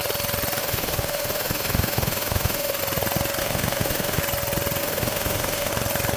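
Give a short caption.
Homemade two-stroke compressed-air engine running fast and steadily, a rapid chatter of air pulses with hissing air and a steady whine beneath.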